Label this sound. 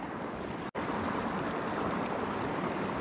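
river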